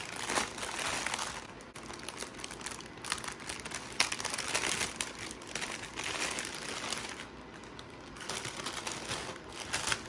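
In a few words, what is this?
plastic bag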